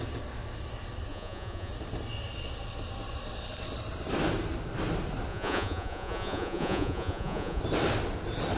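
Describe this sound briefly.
Keihin-Tohoku Line E233-series electric train running, heard from inside.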